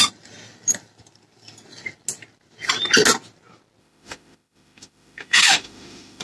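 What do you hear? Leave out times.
Restored antique auger bit in a hand brace boring into a wooden block: irregular squeaks, creaks and crackles as the bit cuts and the chips break away, in spells with short pauses between turns.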